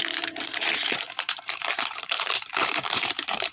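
Foil wrapper of a baseball card pack crinkling and tearing as it is ripped open: a dense, irregular crackle of foil that stops abruptly at the end.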